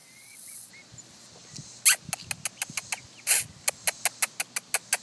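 A rapid run of sharp taps, about five or six a second, starting a little over one and a half seconds in, with two louder knocks among them: chickens pecking at scraps on the ground close to the microphone. A faint short chirp comes just before the taps.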